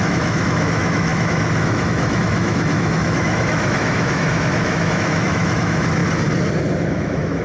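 Ford 302 (5.0 L small-block V8) in a 1994 F-150 idling steadily just after a cold start in deep cold (about minus 18), heard close to the open engine bay.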